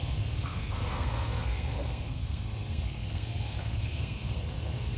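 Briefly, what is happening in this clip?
Outdoor ambience: a steady high-pitched insect drone over a low rumble.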